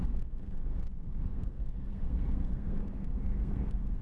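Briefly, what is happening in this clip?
Steady low rumble of a car's engine and tyres on the road, heard from inside the cabin while driving at highway speed.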